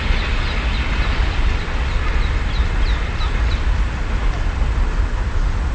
cologne, stadtgarten, soundmap, kiesweg nahe bahndamm
stereofeldaufnahmen im september 07 mittags
project: klang raum garten/ sound in public spaces - in & outdoor nearfield recordings